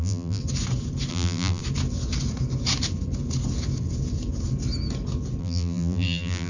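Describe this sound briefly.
Strips of thin cardboard from paper-towel and toilet-paper rolls rustling and scraping against each other as they are threaded through a woven basket, with scattered small clicks, over a low steady hum.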